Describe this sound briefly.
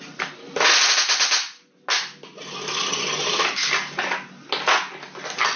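DeWalt cordless drill run in repeated short bursts and a few longer runs, boring holes in ash chair rails, with knocks and rubbing of the wood between runs.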